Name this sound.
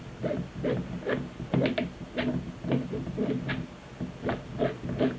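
linear rail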